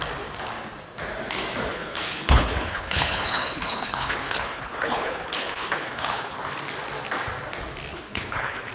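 Table tennis ball clicking off the bats and bouncing on the table in a rally, ringing in a large hall. A few short high squeaks are heard in the first half.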